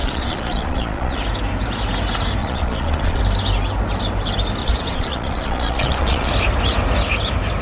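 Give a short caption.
Small birds chirping and twittering, many short quick calls one after another, over a steady low background rumble.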